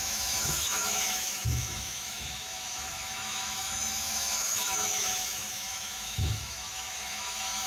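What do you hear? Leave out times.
Small electric drone motors and propellers of a four-engine model Lancaster bomber flying round a pole.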